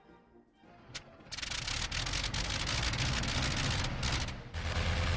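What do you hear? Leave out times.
Fokker D.VIII replica's engine starting after a hand-swung propeller start: a click.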